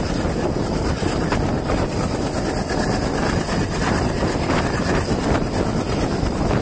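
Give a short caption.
Steady, loud running noise of a passenger train heard from on board, a continuous rumble with wind buffeting the microphone.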